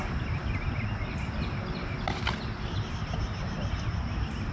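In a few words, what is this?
ballfield ambience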